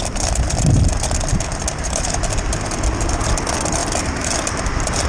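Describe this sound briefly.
Distant watercraft engine droning steadily, under wind buffeting the microphone, with many faint rapid clicks.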